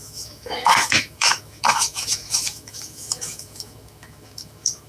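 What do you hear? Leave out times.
Clear acrylic stamp block and ink pad handled on a craft table.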